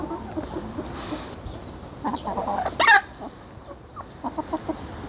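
Free-range chickens clucking in short, scattered calls, with one loud, short call falling in pitch about two and a half seconds in.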